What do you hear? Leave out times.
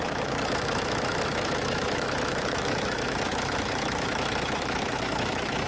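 Kenworth dump truck's diesel engine idling steadily.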